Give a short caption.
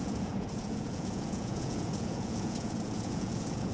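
Steady road noise inside the cabin of an Audi Q8 50 TDI while driving, an even low rumble with a faint hiss above it.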